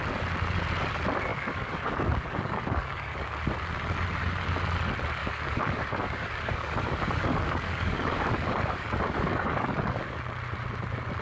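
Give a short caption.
Wind buffeting the phone's microphone on a moving Honda Click 125i scooter, a gusty rushing noise with many sudden peaks, over the scooter's low, steady engine hum.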